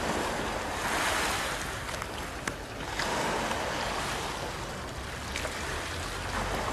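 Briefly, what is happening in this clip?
Small lake waves washing onto a pebble beach.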